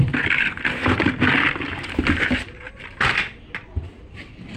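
Cardboard and paper firecracker packets rustling and scraping as they are pulled out of a cardboard carton, with one sharp knock about three seconds in.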